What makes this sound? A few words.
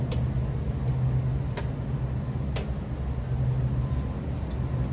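fan motor repair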